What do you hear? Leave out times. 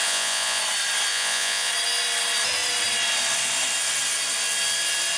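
Cordless brushless track saws, a Metabo KT 18 LTX 66 BL and a Milwaukee M18 Fuel, running under load while ripping 45 mm dry framing timber with 24-tooth blades: a loud, steady motor and blade whine over the rasp of the cut. The pitch and tone jump abruptly several times as shots are cut together.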